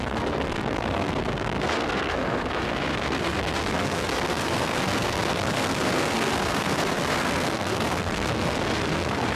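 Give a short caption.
A car driven at speed on a time-trial course, heard mostly as loud, steady wind rush on the microphone mixed with engine and tyre noise.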